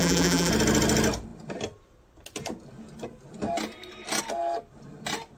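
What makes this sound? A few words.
sewing machine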